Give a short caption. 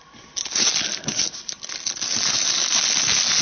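Plastic bubble wrap crinkling and rustling as it is pulled off a folding knife.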